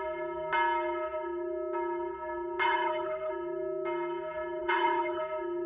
Sépeaux, France - Angelus
7PM church bells calls